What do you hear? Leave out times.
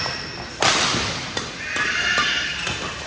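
Cheering and shouting voices erupt suddenly.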